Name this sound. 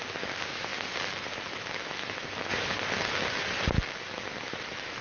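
hiss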